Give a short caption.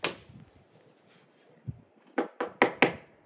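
Hammer tapping shims in between a 2x4 brace and a bent deck post.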